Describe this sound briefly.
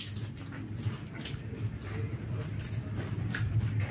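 Wet chewing and mouth-smacking of two people eating doi fuchka, yogurt-filled puffed puri shells: a stream of small wet clicks and squelches over a steady low hum.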